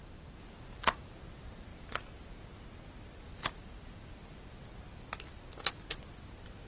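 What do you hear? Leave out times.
Scattered sharp taps and clicks from long fingernails and paper pieces being pressed onto a scrapbook page, about eight in all.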